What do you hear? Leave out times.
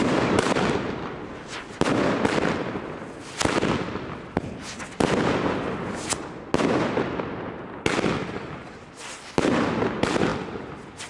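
Evolution Fireworks Golden Sky Twister, a 361 g firework battery with golden whirl effects, firing shot after shot.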